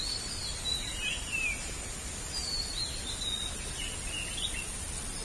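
Birds calling: short, sweeping chirps that come and go every second or so over a faint steady outdoor hum. Near the end, a couple of soft clicks.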